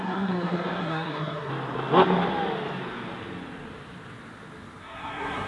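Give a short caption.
Lamborghini Gallardo LP570-4 Superleggera's 5.2-litre V10 revving hard through several accelerations, its pitch climbing and falling again and again.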